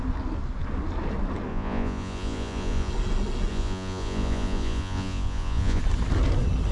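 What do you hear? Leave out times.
Riding a mountain bike over paving: a steady low wind rumble on the action-camera microphone and tyre noise, with a few sharp knocks and rattles from the bike over bumps.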